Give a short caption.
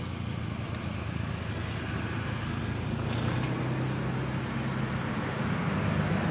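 Road traffic noise.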